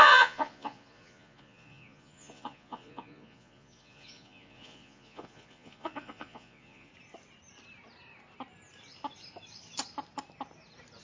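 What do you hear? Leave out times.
Desi (Indian native) hens clucking and squawking.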